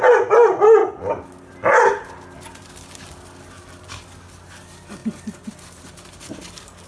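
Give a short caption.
Dog barking in play.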